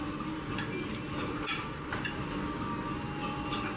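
Spoon and fork clinking and scraping against a plate while eating, a few sharp clicks with the loudest a little over one and a half seconds in, over a steady low hum of the room.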